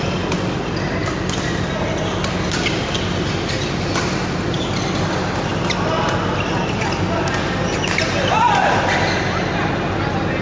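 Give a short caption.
Badminton rally: rackets striking the shuttlecock in sharp, repeated clicks, with players' footwork on the court floor, echoing in a large hall.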